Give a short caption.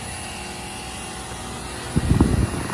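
Trane heat pump outdoor unit running: its condenser fan and compressor give a steady whooshing hum with a faint whine.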